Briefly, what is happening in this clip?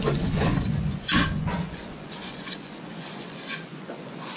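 Benchtop drill press motor running steadily with a strong low hum while the bit bores a hole through a wooden whirligig wing block.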